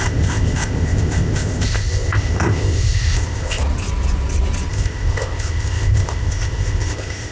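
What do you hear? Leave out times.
Gloved fingertip rubbing a gold finish onto a small laser-cut letter, a soft scratchy rubbing like writing, with scattered light clicks as the thin pieces are handled on the board.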